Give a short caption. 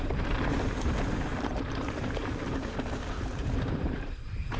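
Mountain bike descending a loose, rocky trail: a steady rush of wind on the camera microphone, with the tyres crunching over gravel and stones.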